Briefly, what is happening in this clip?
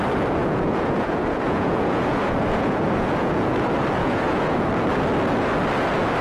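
Wind rushing over the microphone of a camera worn by a skier going downhill, with skis sliding over packed snow: a loud, steady rushing noise that swells and eases a little.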